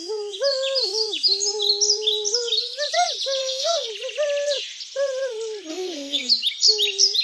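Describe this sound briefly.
A wandering hummed tune, the little golden creature's humming, over a steady bed of birdsong chirping.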